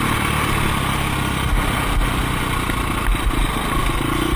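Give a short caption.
Off-road dirt bike engine ridden hard along a rough trail, revving up and falling back again and again as the rider works the throttle.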